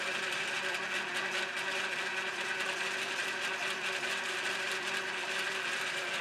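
Atlas horizontal milling machine cutting an aluminium block with a solid carbide end mill under feed, a loud, steady machine whine over a gritty cutting noise. It is laboring and noisy because the table is fighting an axis that was locked by mistake.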